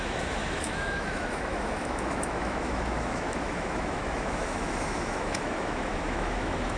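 Steady rushing wind noise on the microphone, with an uneven low rumble.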